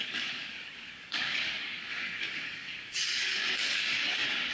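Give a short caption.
Padel ball hits in a rally.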